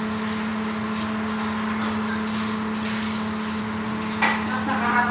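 Steady low electrical hum, with faint voices in the background near the end.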